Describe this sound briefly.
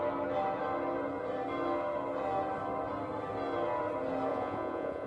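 Wells Cathedral's church bells being rung in change ringing by practising bell ringers: a continuous, even stream of overlapping bell strokes.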